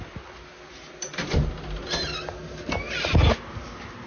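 Handling noise from a phone being carried, with a few short high squeaks in the middle and a loud thump about three and a half seconds in, the loudest sound.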